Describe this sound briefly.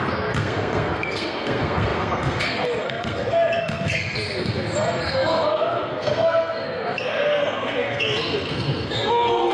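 Basketball game sounds in a large gym: a ball bouncing on the hardwood floor amid indistinct players' and spectators' voices, all with hall echo.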